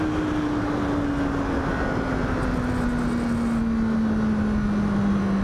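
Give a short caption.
Sport motorcycle engine running at cruising speed, with wind rushing past. The engine note climbs slowly.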